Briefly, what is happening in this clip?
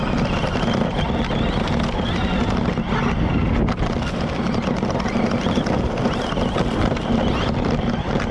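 On-board running noise of a Yokomo YZ-2T electric RC stadium truck driving on dirt: a steady rush of wind and tyre and drivetrain noise, with a faint motor whine that rises and falls with the throttle, as heard from a camera mounted on the truck.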